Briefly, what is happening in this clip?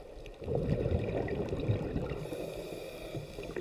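Underwater sound through a camera housing.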